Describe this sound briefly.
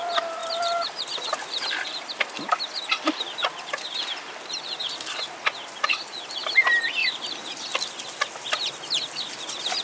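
Baby chicks peeping constantly in short high chirps, with a few lower calls from the mother hen.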